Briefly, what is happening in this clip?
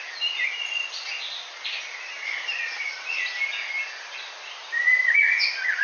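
Small birds chirping and trilling in repeated bouts over a faint steady hiss.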